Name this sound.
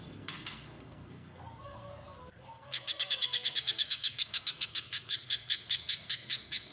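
spiderhunter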